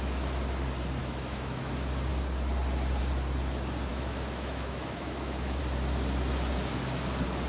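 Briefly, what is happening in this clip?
Wind buffeting the microphone over the steady low drone of a boat under way and the rush of its churning wake.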